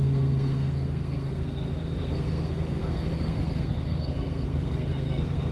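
Robinson R44 Raven II helicopter in flight, heard from inside the cabin: its six-cylinder Lycoming piston engine and rotors make a loud, steady drone with a strong low hum, easing slightly about half a second in.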